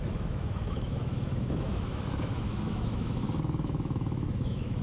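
Motorcycle engine running steadily while riding, with a brief high falling squeal about four and a half seconds in.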